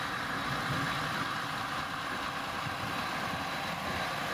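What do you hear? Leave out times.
Small narrow-gauge diesel locomotive's engine running steadily as it passes and moves off along the track.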